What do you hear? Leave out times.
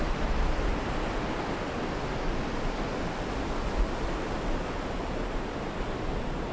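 Atlantic Ocean surf breaking on a sandy beach: a continuous wash of breaking waves that swells a little louder now and then.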